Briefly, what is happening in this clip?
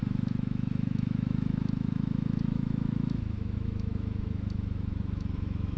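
Honda Cross Cub 110's small air-cooled single-cylinder engine running under way, heard from the bike. Its note steps to a new pitch several times.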